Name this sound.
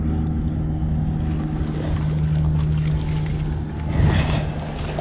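fish splash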